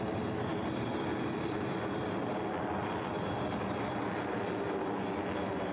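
Four F/A-18 Hornets in tight diamond formation passing overhead, their twin turbofan engines making a loud, steady rushing jet noise.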